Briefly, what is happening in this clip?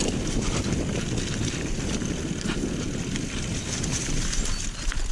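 Mountain bike riding fast down a trail: heavy wind rumble on the camera microphone over tyre noise, with scattered clicks and rattles from the bike over rough ground.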